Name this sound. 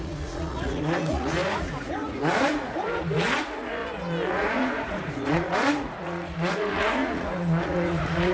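car engine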